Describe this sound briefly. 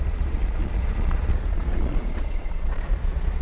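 Mitsubishi Colt Diesel truck's diesel engine running steadily with a deep rumble, mixed with intermittent knocks and rattles.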